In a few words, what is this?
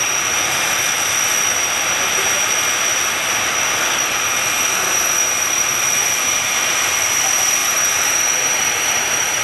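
jet engine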